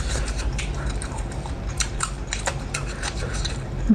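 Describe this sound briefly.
Close-miked chewing of a grilled sausage: soft wet mouth sounds.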